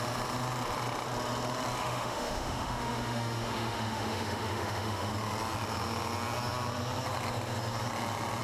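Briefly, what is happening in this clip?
Yamaha KT100 two-stroke kart engines racing under load, heard from onboard a kart running nose-to-tail with others.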